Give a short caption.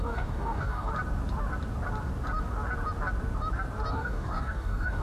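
A flock of waterbirds on the pond calling steadily, many short overlapping calls, goose-like in character, over a low steady rumble.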